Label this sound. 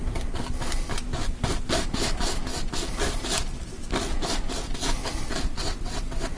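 paintbrush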